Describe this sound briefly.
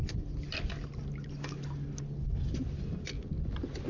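Knocks and clicks of handling on a plastic kayak hull while a hooked bass is fought in.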